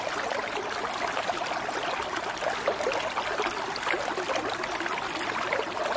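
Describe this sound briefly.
Steady rushing noise like a running stream, even and unbroken throughout.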